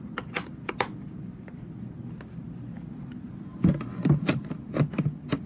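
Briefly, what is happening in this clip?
Light taps and clicks of craft supplies being handled and set down on a work table.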